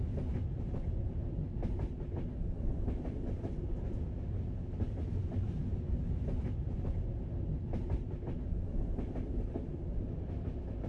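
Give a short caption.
Passenger train running, heard from inside a carriage: a steady low rumble with frequent irregular clicks and knocks from the wheels on the track.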